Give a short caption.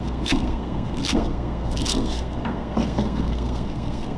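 Chef's knife cutting leafy salad greens, including curly chicory, on a plastic cutting board.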